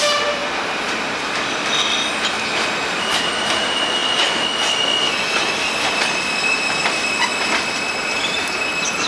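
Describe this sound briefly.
R160A-1 subway train pulling into an elevated station, the cars rumbling on the tracks.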